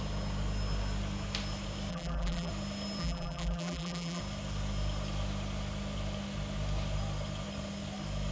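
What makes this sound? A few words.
washing machine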